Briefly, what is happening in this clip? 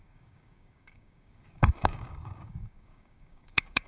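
Paintball marker firing.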